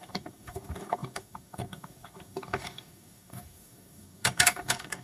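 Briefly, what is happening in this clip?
Plastic parts of a Transformers Siege Ultra Magnus action figure clicking and clacking as it is handled and folded into truck mode.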